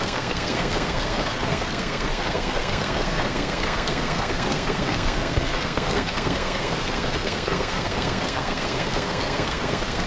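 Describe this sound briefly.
Steady rain falling: a continuous even hiss with scattered drops ticking through it.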